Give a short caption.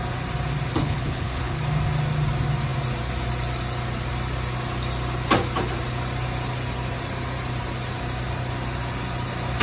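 A steady low mechanical hum made of several fixed tones.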